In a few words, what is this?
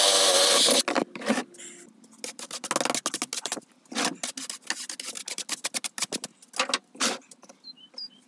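drill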